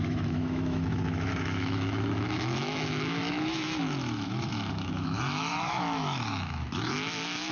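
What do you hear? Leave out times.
One-ton class mud truck engine running hard. After a steady drone it revs up and down over and over in quick swoops of pitch.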